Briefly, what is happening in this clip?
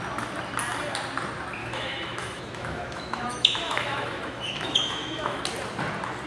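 Table tennis balls clicking off bats and table tops in an irregular rally rhythm, from the match in play and neighbouring tables, some hits with a short high ping. The hall's reverberation carries under a steady murmur of voices.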